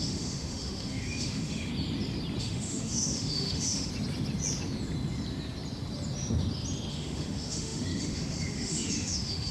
Ermelo, Nederland - Near the Ermelose heide
Random recording in a small forest near Ermelo.
Internal mics of a Zoom H2.